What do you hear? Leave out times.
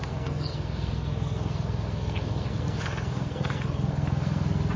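Horse's hoofbeats on a sand arena at the trot.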